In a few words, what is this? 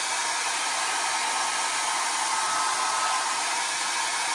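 hair dryer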